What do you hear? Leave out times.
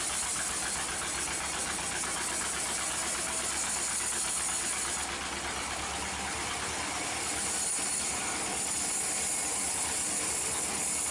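Band sawmill running steadily, its blade cutting lengthwise through a teak log.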